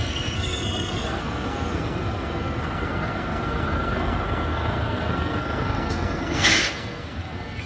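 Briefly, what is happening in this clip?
Italo high-speed train rolling slowly past along the platform, its wheels squealing in thin high tones over a steady rumble.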